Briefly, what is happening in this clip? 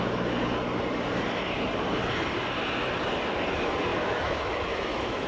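Turbofan engines of a Boeing 737 Classic freighter running at taxi power. A steady loud rush, with a faint high whine on top.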